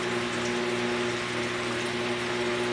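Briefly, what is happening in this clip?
Saltwater aquarium pumps humming steadily over the hiss of circulating water, with a few faint ticks.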